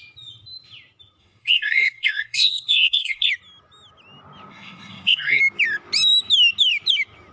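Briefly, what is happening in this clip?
Oriental magpie-robin singing.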